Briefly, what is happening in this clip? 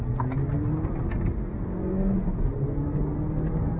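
Audi S3 8L's decatted turbocharged 1.8-litre 20-valve four-cylinder heard from inside the cabin, driven hard on track.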